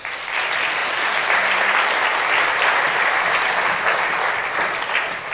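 Audience applauding in a large auditorium, swelling within the first second and dying away near the end.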